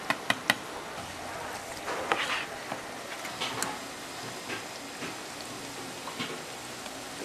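Oil in a deep fryer sizzling steadily, with a quick run of five sharp clicks about half a second in and scattered knocks after.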